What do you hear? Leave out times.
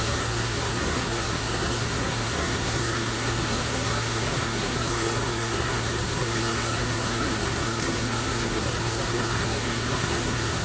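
Cessna 172's piston engine and propeller running steadily in cruise flight, heard from inside the cabin with a hiss of airflow over it.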